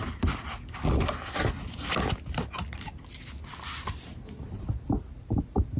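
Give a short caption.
Stiff paper pages of a ring binder being turned and handled: soft rustling with scattered light taps and clicks.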